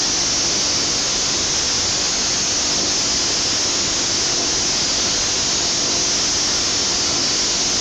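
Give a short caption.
Gravity-feed paint spray gun hissing steadily with compressed air as it sprays paint.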